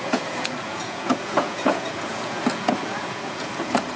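Metal spoons clinking and tapping against a stainless steel tray while scooping a soft chocolate dough: about ten sharp, irregular clinks over steady background noise.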